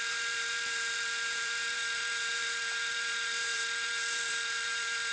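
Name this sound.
belt grinder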